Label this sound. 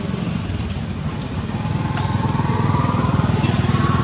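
engine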